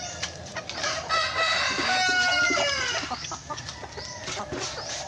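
Free-range chickens clucking as they crowd round to feed, with a rooster crowing once in a long call that falls in pitch at its end, from about a second in to past three seconds.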